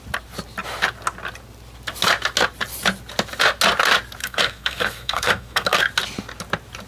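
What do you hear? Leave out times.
A dog working at a plastic puzzle treat toy.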